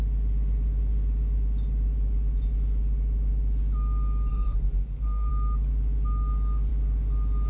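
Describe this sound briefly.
Volvo excavator's diesel engine running at low speed, heard inside the cab.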